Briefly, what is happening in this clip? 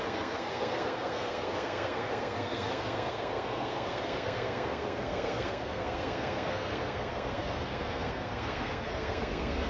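Boeing 737-800's jet engines running loud and steady as the airliner rolls along the runway.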